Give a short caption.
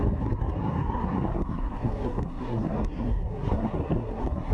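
Wind buffeting a chest-mounted action camera's microphone on a moving bicycle: a steady, loud, low rushing noise.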